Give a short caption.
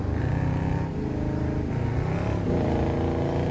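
Dodge Charger R/T's Hemi V8 under hard driving: the engine pulls up in pitch several times and eases off between pulls.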